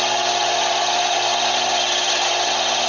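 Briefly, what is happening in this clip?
Sherline benchtop lathe switched on with a click, its motor spinning up with a rising whine.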